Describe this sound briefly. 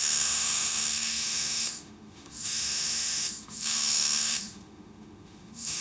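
Custom-built coil tattoo machine buzzing steadily as its needle drives ink into skin.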